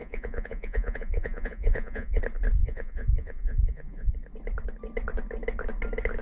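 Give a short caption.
Close-miked ASMR mouth sounds: a fast, dense run of wet mouth clicks and smacks right at the microphones.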